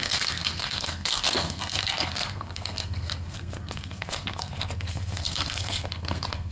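Foil baseball-card pack wrapper being torn open and crinkled by hand: a dense run of crackling crinkles for the first two seconds or so, then scattered rustles that die away near the end.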